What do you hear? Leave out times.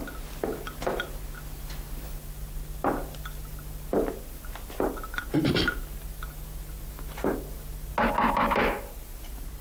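Footsteps on a hard floor.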